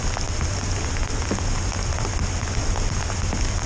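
Light rain: scattered drops ticking sharply on the GoPro action camera's housing, one stronger tick about halfway through, over a low steady rumble.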